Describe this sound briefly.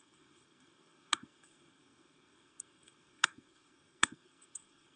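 MacBook trackpad being clicked over and over.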